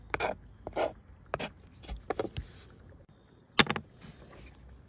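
Irregular small clicks, taps and short crunching scrapes, with one sharper knock just under four seconds in.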